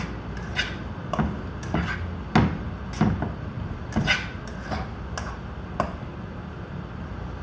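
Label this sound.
cooking pot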